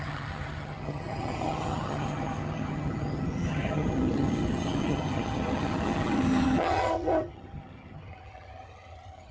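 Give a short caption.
Diesel semi-truck engines running as the trucks pull away and pass, with several blasts of a multi-tone truck air horn.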